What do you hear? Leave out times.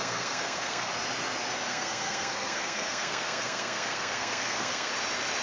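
Electric model trains running on the layout's track: a steady rumbling whir of wheels and motors.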